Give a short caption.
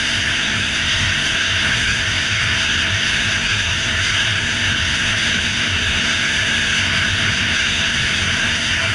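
Suzuki GSX-R600's inline-four engine running at a steady highway cruise.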